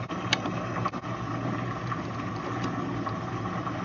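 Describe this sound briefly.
DVD player loading and reading a disc: a few sharp clicks as the disc goes in.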